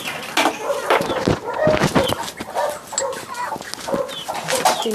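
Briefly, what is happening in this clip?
Hens clucking.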